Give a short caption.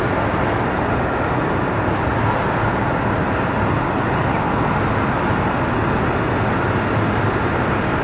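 Steady outdoor background rumble.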